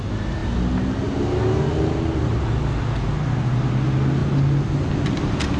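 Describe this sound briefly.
Street traffic.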